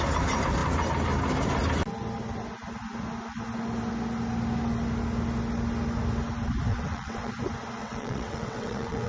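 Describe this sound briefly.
Diesel engines of heavy earthmoving machinery running at work.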